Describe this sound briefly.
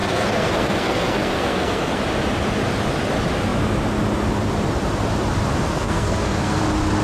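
Steady rush of water spilling over a concrete dam spillway into rocky rapids.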